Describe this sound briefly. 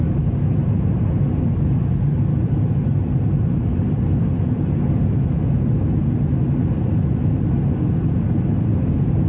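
Cabin noise of a Boeing 737 MAX 8 climbing out after takeoff, heard from a seat over the wing. Its CFM LEAP-1B engines and the airflow give a loud, steady, deep rumble.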